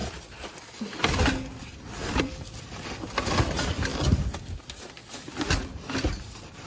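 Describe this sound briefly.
Rummaging through a dumpster by hand: irregular knocks, clatters and rustling as objects and plastic-wrapped items are shifted about.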